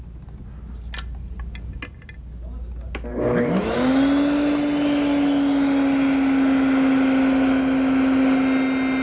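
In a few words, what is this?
router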